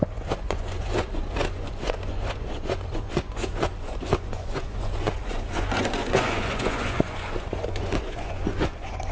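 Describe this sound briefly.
Close-miked chewing of refrozen shaved ice: a dense run of sharp crackly crunches in quick succession, over a steady low hum.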